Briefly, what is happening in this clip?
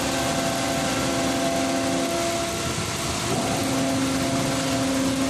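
Wravor 1200 P-NB horizontal band saw mill cutting line running, with a steady machine noise. Over it, a hum of motors stops and restarts several times as the saw and conveyors work.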